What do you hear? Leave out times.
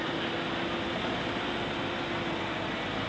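Light super stock pulling tractor's turbocharged diesel engine running at full power during a pull down the track.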